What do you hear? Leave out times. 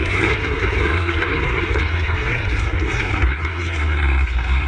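Enduro motorcycle being ridden over rough dirt track: the engine runs continuously, its note rising and falling with the throttle, over a heavy low rumble.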